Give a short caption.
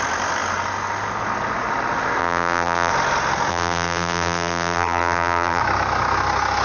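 Cars and lorries driving past, a steady mix of engine noise and tyres on the road.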